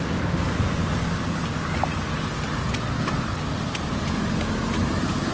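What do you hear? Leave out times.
MAN TGS 26.320 garbage truck's six-cylinder diesel engine running as it drives along a wet road, with tyre hiss from the wet surface and rain.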